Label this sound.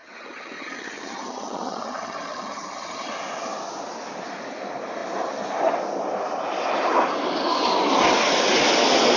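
jet aircraft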